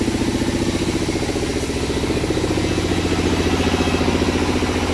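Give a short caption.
Sawmill engine running steadily: a low drone with a rapid, even firing beat and a hiss of machinery above it.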